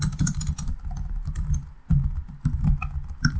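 Typing on a computer keyboard: a run of irregular keystrokes with a brief pause a little past halfway.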